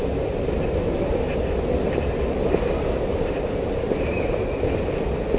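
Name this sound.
bird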